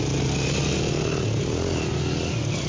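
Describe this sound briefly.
Steady motor-vehicle traffic noise.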